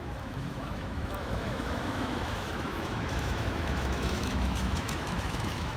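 Busy city street ambience: a low, uneven rumble of traffic and wind buffeting the microphone, with the voices of passing pedestrians underneath.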